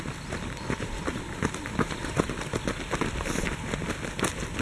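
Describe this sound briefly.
Running footsteps on a dirt forest trail covered in dry leaves: many quick footfalls all through, with short snatches of runners' voices.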